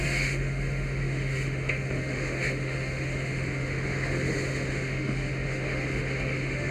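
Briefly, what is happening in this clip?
Steady rushing noise of water spraying from a fire hose stream.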